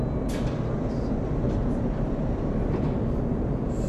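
Keihan electric train moving through an underground station platform: a steady rumble of wheels and running gear, with a short hiss about half a second in and another near the end.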